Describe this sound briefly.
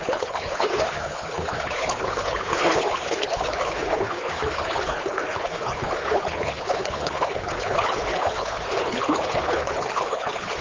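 A small, shallow river flowing steadily, with an even rush and burble of running water.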